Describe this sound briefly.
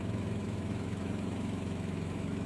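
Motorboat engine running steadily, towing a river raft, over a constant hiss.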